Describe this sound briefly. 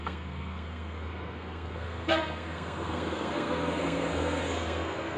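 Suzuki Satria FU 150's single-cylinder four-stroke engine idling steadily and smoothly after an engine overhaul.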